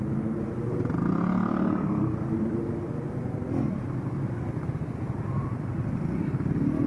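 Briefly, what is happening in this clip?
Yamaha Sniper 150's single-cylinder four-stroke engine running at low speed in stop-and-go traffic, its note shifting a little with the throttle, with other motorcycles and cars idling close by.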